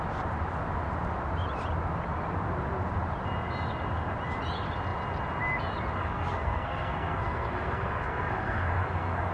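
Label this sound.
ambience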